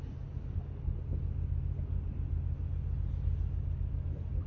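Steady low rumble on the deck of a ferry under way at sea.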